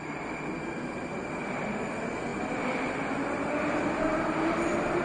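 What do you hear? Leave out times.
Metro train pulling out of the station: its traction motors whine and slowly rise in pitch as rolling noise builds and grows steadily louder.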